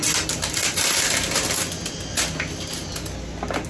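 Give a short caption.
Plastic packaging being handled.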